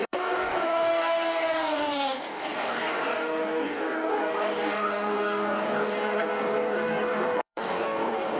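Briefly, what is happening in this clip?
Lister Storm GT race car's Jaguar V12 running hard on track through three spliced camcorder clips. The note drops as a car goes by.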